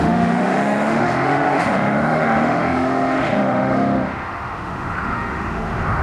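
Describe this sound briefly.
Modified cars accelerating hard away one after another. The engines rev up with climbing pitch several times, and the pitch drops sharply at each gear change.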